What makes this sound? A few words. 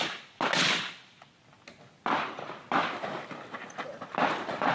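rifle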